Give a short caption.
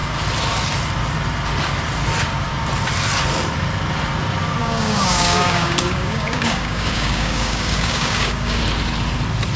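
An engine running steadily, with a few sharp clicks and brief hissy swells over it.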